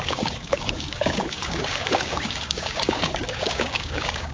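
A hooked coho salmon thrashing at the surface against a kayak's side, splashing water in quick, irregular slaps. The splashing stops suddenly near the end.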